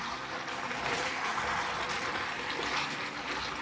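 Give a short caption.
Pork, onions and gochujang sauce sizzling steadily in a hot cast-iron pan while being stirred and tossed with wooden spatulas.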